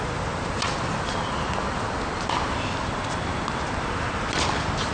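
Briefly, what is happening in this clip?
Tennis ball struck by rackets in a rally.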